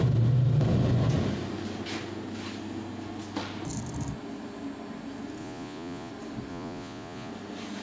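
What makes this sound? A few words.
furnace burner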